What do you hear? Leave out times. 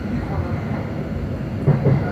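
Interior of a Thameslink Class 700 electric multiple unit running, heard from the passenger saloon: a steady rumble that grows gradually louder, with a faint rising whine.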